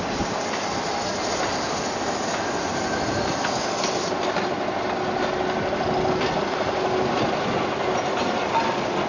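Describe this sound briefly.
Miniature resort train running along its small-gauge track with a steady rolling noise.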